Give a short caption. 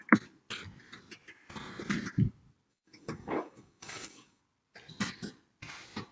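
Typing on a computer keyboard.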